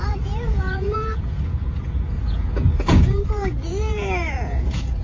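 High-pitched voice speaking in short bending phrases over a low, steady car-cabin rumble, with a single sharp thump about three seconds in.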